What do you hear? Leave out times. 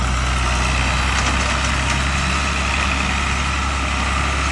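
John Deere farm tractor engine running steadily as it pulls a corn planter across the field. It grows gradually louder as it comes near.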